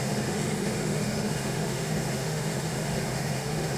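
Sea-Doo GTR 230's Rotax 1503 three-cylinder four-stroke engine idling steadily out of the water, run for a few seconds after an oil change to circulate the fresh oil before the level is rechecked.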